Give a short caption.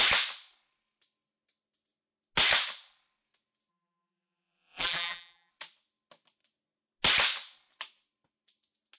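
Long-barrelled Luger P08 pistol in 9mm Parabellum, fired from its attached wooden shoulder stock.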